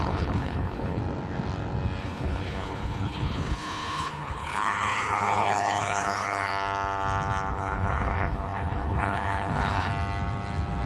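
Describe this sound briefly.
Vintage racing motorcycles running hard on a race circuit. Their engine notes rise and fall in pitch as the bikes accelerate, shift and go past, with more than one machine heard at a time.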